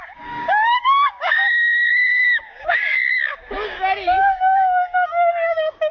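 Girls screaming on a giant swing: several long, high screams of about a second each, then a wavering cry and a long cry that slowly falls in pitch.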